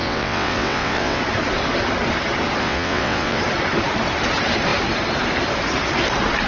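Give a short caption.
Steady, even rushing of shallow water flowing over the stones of a rocky river.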